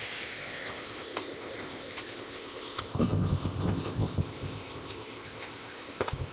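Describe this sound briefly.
Surf breaking over a stranded fishing boat's hull and against the concrete breakwater blocks, a continuous rushing wash with heavy surges.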